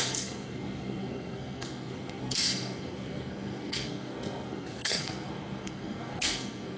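Sharp metal clacks and knocks from an aluminium roll-up banner stand as its sectional pole is handled and fitted together, about eight of them at uneven intervals, the loudest about two and a half seconds in.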